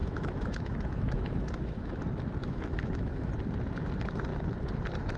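Mountain bike rolling fast along a leaf- and grit-strewn asphalt road: a steady low rush of tyre and wind noise, peppered with many small irregular crackles and ticks.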